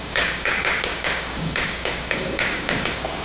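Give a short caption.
Chalk clicking against a chalkboard while writing.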